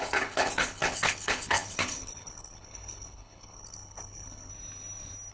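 Hands slapping a ball of bhatura dough flat between the palms, a quick even rhythm of about five slaps a second that stops suddenly about two seconds in. After that only a faint sizzle of hot frying oil remains as the flattened dough is laid into the pan.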